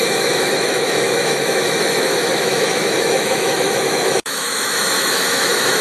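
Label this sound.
jet engine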